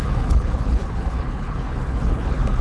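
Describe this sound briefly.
Steady engine and road noise of a car driving along, heard from inside the cabin, with a low rumble.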